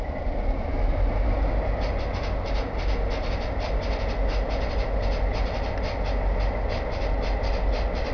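Low, steady rumble of CP Rail GP9U diesel locomotives creeping past at slow speed. From about two seconds in, a fast, irregular scratchy clicking runs over it.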